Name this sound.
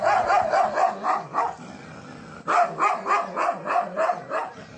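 dog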